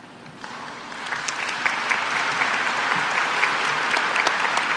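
Audience applauding: the clapping starts less than a second in, builds quickly and holds steady.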